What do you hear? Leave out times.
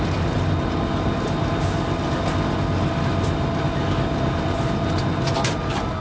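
Inside the cab of a moving EMD SD40-2 diesel locomotive: a steady engine drone with a whine, under wheel-on-rail rumble and scattered cab rattles and clicks.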